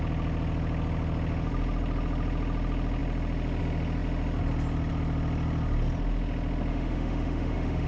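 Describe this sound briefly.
John Deere 1023E compact tractor's three-cylinder diesel engine running steadily.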